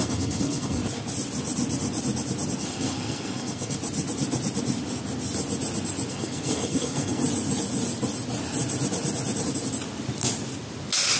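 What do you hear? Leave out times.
Pink coloured pencil shading quickly back and forth on notebook paper.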